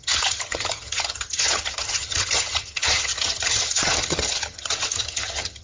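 Trading-card pack wrapper crinkling and tearing as it is handled and opened by hand, a dense, irregular crackle that dies away near the end.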